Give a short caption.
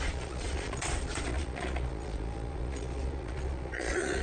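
Steady low hum of a welding shop.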